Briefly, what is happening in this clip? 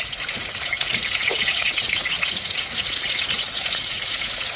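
Potol (pointed gourd) slices sizzling in hot oil in a metal kadai, the sizzle starting suddenly as they go into the pan.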